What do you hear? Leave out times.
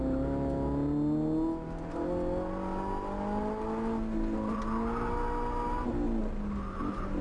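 2022 Subaru BRZ's 2.4-litre flat-four engine at full throttle, heard from inside the cabin.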